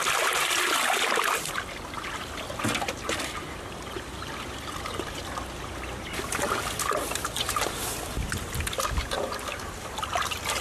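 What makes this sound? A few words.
knife chopping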